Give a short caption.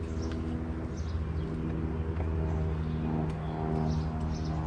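Honeybees buzzing around an open hive in a steady, low hum that wavers slightly in pitch, with birds chirping now and then.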